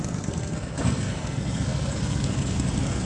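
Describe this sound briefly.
Motorcycle engines running on the move, heard from a camera mounted on the riding vehicle with wind noise.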